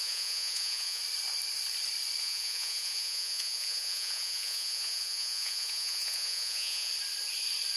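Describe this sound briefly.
Steady, high-pitched chorus of forest insects.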